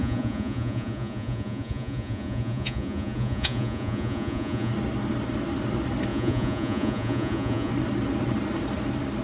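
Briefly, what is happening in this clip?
Keurig single-cup coffee maker brewing, with a steady low hum and liquid sounds.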